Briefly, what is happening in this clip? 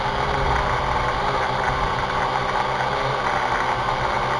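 Syma X8HG quadcopter's motors and propellers whining as it hovers, heard through its own onboard camera; the pitch wavers up and down as the motors change speed.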